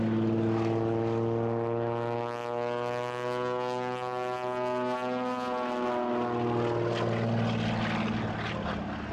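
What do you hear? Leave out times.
Aerobatic biplane's piston engine and propeller droning through a display manoeuvre.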